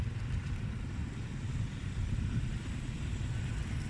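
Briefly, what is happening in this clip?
Street traffic.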